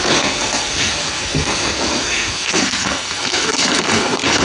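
Crinkling and crackling of a packet and dry garlic skins as garlic cloves are broken off and peeled by hand. It starts with a few faint clicks, then a dense run of sharp crackles in the second half.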